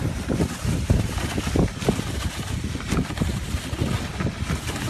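Wind buffeting the microphone on a moving dog sled, with an uneven low rumble as the sled glides over the snow behind the husky team.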